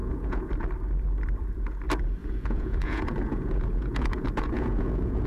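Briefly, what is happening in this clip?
Steady wind and road rumble picked up by a camera on a moving bicycle.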